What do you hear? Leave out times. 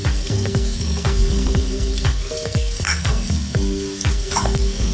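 Minced garlic and julienned ginger sizzling in hot oil in a stainless steel wok, stirred with a wooden spatula that scrapes and taps against the metal.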